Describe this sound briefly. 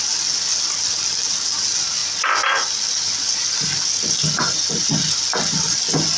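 Onion-and-spice masala sizzling in hot oil in a frying pan just after yogurt is poured in, a steady hiss.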